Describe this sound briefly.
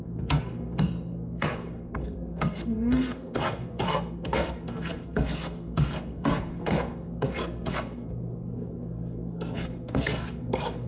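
A spatula scraping and knocking against a frying pan as chopped onions are stirred.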